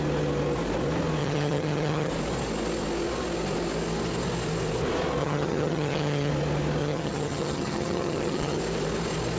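Predator gasoline engine on a portable bandsaw mill running steadily at working speed.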